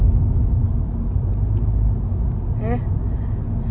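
Steady low rumble of a car heard from inside the cabin, a little stronger in the first two seconds.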